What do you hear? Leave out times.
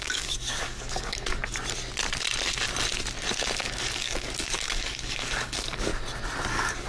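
Blocks of gym chalk being snapped and crushed by gloved hands in a bucket: a continuous run of dry cracks and crunches.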